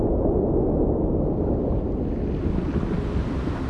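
Ocean ambience: a low, steady rumble of water and wind noise with no distinct events, easing slightly toward the end.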